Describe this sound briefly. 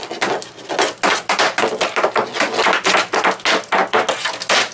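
Rapid, irregular clicking and knocking of stiff Romex electrical cable being yanked and twisted by hand and knocking against a tabletop, as the wires held in a wire nut are strained.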